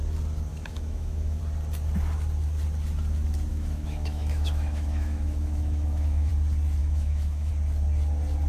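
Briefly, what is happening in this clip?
A steady low rumble with a faint, even hum over it, and no clear words.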